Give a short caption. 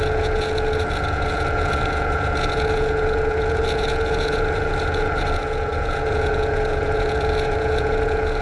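BMW K1600 GTL's inline-six engine running at a steady cruise, its hum drifting slightly in pitch, over a constant low rumble of wind and road noise.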